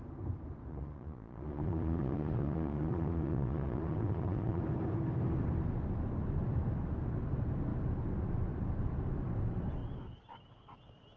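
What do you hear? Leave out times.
Road and engine noise of a car driving, heard from inside the cabin.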